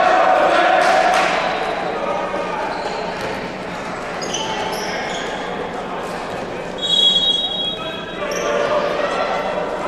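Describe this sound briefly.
Gymnasium ambience between volleyball rallies: players calling out in the echoing hall and a ball bouncing on the hardwood floor.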